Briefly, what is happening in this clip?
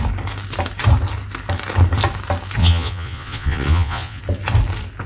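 Wooden spoon stirring and pressing thick geat dough in a nonstick pot.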